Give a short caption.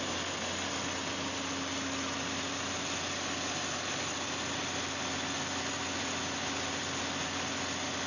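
Cummins QSM11-G4 inline-six diesel engine of a 300 kW generator set running at a steady speed, a loud, even drone.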